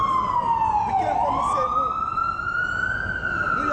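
Emergency vehicle siren wailing loudly. Its pitch slides down to a low point about one and a half seconds in, swoops back up, climbs slowly, and starts to fall again near the end.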